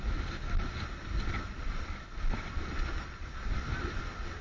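Wind buffeting the action camera's microphone: a loud, uneven low rumble that comes and goes in gusts, with a faint steady whine underneath.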